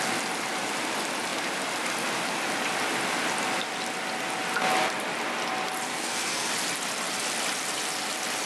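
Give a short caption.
Light tempura batter frying in a commercial deep fryer of hot oil.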